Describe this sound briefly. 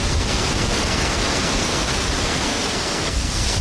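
Gusty wind rushing through the forest canopy, with wind buffeting the microphone as a low rumble.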